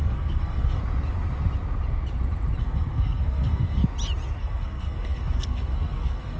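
Wind rumbling on the microphone, with faint high chirps of prairie dogs repeating about twice a second and two sharper calls about midway.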